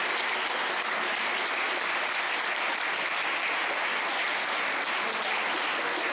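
Applause from a hall full of schoolchildren and teachers: many hands clapping at once, dense and steady.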